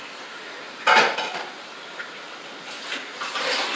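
A hand raking through finely sifted vermicompost in a plastic tub: a short rustling scrape about a second in, then fainter rustling near the end.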